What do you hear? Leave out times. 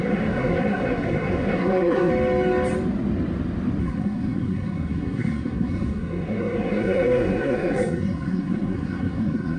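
Train air horn sounding a chord in the grade-crossing pattern: long, long, short, long. Under it runs the steady rumble of a train in motion.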